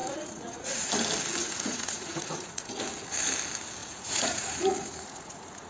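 Chicken sizzling faintly in a wire grill basket over charcoal, with light scattered clicks and scrapes as a metal fork pricks the meat through the grill wires. The sound cuts off just before the end.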